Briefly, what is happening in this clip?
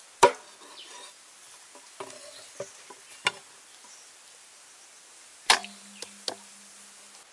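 Heavy cleaver chopping down onto a thick wooden block.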